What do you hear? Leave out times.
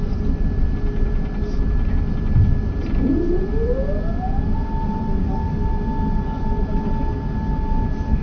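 Steady low cabin rumble of an Airbus A380 slowing on the runway after touchdown.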